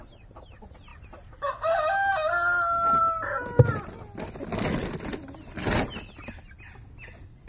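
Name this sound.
rooster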